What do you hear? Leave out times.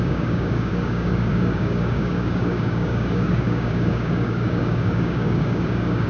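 MBTA Green Line light-rail train running through a subway tunnel, heard from inside the car: a steady rumble of wheels on rail with a low motor hum.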